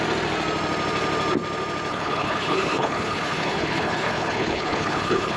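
Woodmizer LT40 portable sawmill's engine idling steadily, with two short knocks, about a second and a half and three seconds in.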